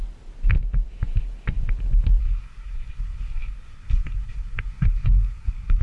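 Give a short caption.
Footsteps and bumps picked up by a body-worn camera: irregular dull thumps and sharp clicks over a low rumble.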